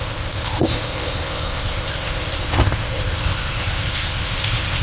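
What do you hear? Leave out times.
Flour-coated chicken pieces deep-frying in hot oil in a wok: a steady crackling sizzle.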